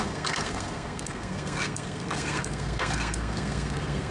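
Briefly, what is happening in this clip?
Cooking clatter: sharp clinks and knocks of metal utensils against pots and a metal tray.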